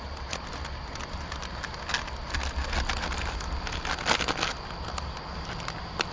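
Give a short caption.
Scattered light clicks and plastic crinkling from handling a self-heating instant noodle bowl.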